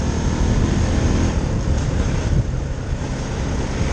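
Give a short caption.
Motorcycle engine running steadily as the bike rides slowly along a street, a low drone with wind noise on the microphone.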